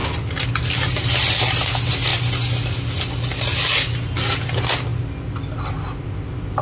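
Dry breadcrumbs poured from a crinkly plastic bag into a ceramic bowl, the bag rustling and crackling as it is shaken. A single sharp tap about four and a half seconds in, then quieter handling over a steady low hum.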